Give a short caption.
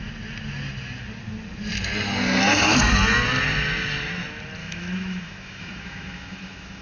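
Snowmobile's two-stroke engine revving hard as the sled launches past.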